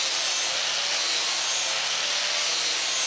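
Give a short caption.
DeWalt angle grinder with a 40-grit flap disc grinding the edge of a mulching lawn mower blade. It is a steady, even grind over a faint motor whine.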